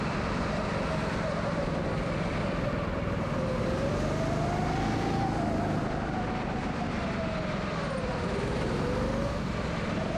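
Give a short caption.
Go-kart engine running hard.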